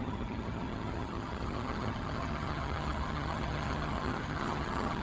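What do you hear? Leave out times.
John Deere 4250 tractor's turbocharged six-cylinder diesel engine running steadily as the tractor is driven.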